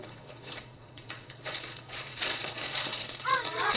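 A foil surprise balloon crinkling in the hands as it is blown up through a straw, then bursting with one loud pop near the end.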